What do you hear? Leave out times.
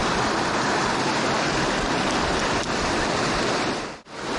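River rapids: shallow water rushing steadily over rocks, a constant wash of noise.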